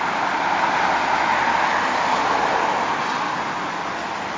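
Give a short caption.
Road traffic at a street intersection: cars passing.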